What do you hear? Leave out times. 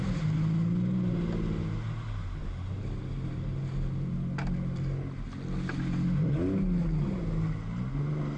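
Jet ski engine revving up and dropping back again and again as the rider throttles through the slalom turns.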